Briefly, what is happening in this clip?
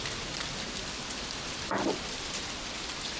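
A faint, steady hiss with fine pattering ticks, like light rain or something sizzling.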